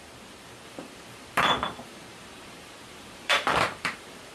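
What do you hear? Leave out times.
Stones knocking against stones as rocks are set down and stacked by hand.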